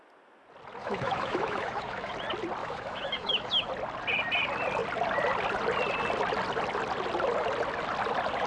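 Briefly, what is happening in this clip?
Creek water running steadily.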